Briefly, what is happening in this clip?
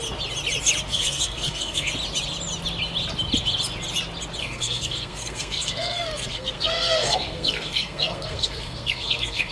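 A covey of quail feeding: a dense, continuous chatter of short high chirps, with short low clucking notes repeated throughout.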